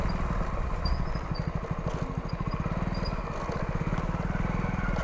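Motorcycle engine running steadily as the bike rides along a dirt track, with a fast, even putter.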